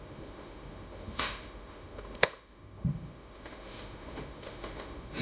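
A wooden chess pawn set down on the board for the opening move, then the chess clock pressed with a single sharp click about two and a half seconds in, the loudest sound. A softer knock follows, and there is a brief rustle of movement near the end.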